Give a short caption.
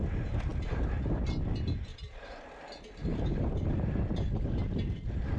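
Mountain bike descending a rough trail: wind buffeting the microphone over steady rattling and knocking of the bike and tyres on stony ground.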